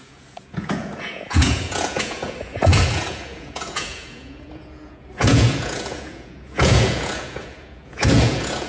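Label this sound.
motorcycle kickstart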